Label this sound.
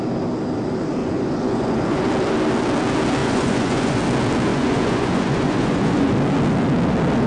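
aircraft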